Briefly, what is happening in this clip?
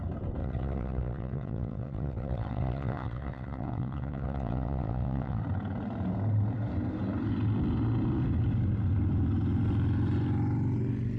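Motor vehicle engine and road rumble.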